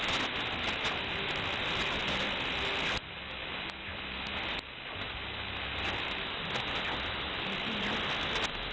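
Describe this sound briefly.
Shortwave radio static from a WiNRADiO WR-G31DDC receiver tuned to 4810 kHz in upper sideband: a steady hiss with faint short tones of a weak, unidentified station buried in the noise.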